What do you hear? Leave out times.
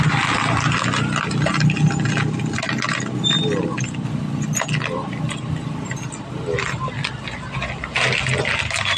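Metal roofing nails clicking and crunching as they are chewed and handled, in clusters of rapid sharp clicks, over a steady low hum.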